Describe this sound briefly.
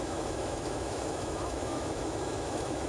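Steady cabin noise of a Boeing 767 in flight: the even rush of its twin turbofan engines and the airflow, heard through the fuselage at a window seat.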